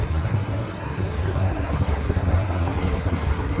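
Steady low rumble of an engine running, unchanging throughout.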